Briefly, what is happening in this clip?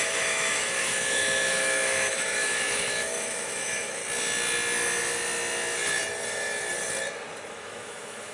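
MK wet tile saw's diamond blade cutting through paper-faced glass mosaic tile under water spray: a gritty grinding sound over the motor's steady tones.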